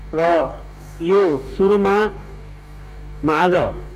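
Steady electrical mains hum on the sound feed, with a man's voice breaking in four times for short, separate words with pauses between them.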